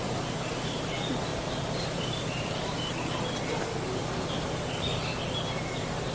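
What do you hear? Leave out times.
Golden Tiger GT124 purple smoke grenade burning with a steady hiss as it jets out smoke, with birds chirping now and then.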